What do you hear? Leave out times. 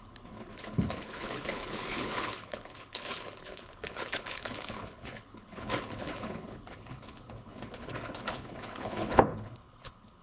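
Plastic grocery packaging crinkling and a fabric shopping bag rustling as groceries are unpacked onto a kitchen counter, with knocks as items are set down.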